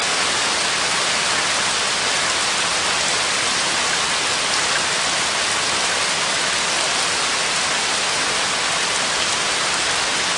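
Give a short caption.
Steady rain-like hiss, even and unbroken with no tune or voice, the masking bed of a subliminal affirmation track whose affirmations are meant to lie below hearing.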